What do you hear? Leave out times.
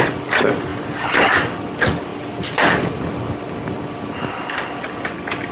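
Small parts and cables being picked up and set down on a workbench.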